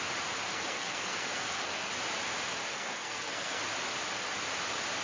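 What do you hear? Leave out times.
Waterfall pouring into a pool: a steady, even rush of falling water.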